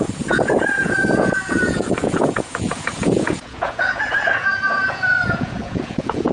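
A rooster crowing twice, each call lasting about a second and a half, over repeated short taps and knocks of stone veneer pieces being set into mortar.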